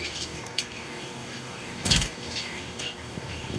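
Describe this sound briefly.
Ring-necked dove pecking at a bowl of mashed hard-boiled egg and vegetables, its beak making light scattered clicks on the food and the glass bowl.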